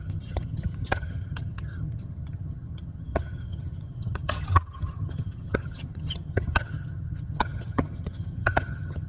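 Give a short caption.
Pickleball paddles striking a plastic pickleball and the ball bouncing on a hard court.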